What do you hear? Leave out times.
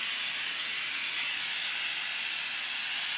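A suction pump hissing steadily as it draws power steering fluid out of the reservoir through a thin hose.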